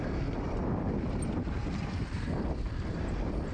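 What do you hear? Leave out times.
Wind buffeting the microphone of a camera on a mountain bike riding fast downhill, with the tyres rolling over a packed-dirt trail under the steady rush.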